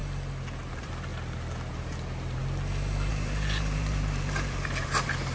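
Land Rover Discovery's engine running under load as it tows a fallen tree off the road on a recovery strap, its steady hum rising a little about halfway through. Near the end, a short run of crackles and scrapes as the tree's branches drag across the gravel.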